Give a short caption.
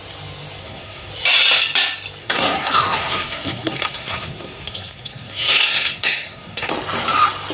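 A perforated steel skimmer scraping and clattering against a steel pan in bursts as deep-fried banana chips are stirred and lifted out of the hot coconut oil. The oil keeps up a steady frying sizzle underneath.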